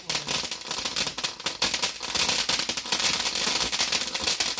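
Ground fountain firework spraying sparks: a dense, continuous crackling hiss.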